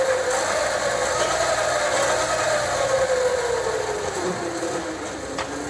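Small electric pocket bike's 250-watt motor and chain drive whining, its pitch slowly falling as it winds down. A sharp click comes just before the end.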